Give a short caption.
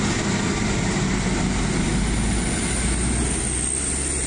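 Heavy diesel trucks laden with sugarcane passing close by, one after another, their engines running loudly.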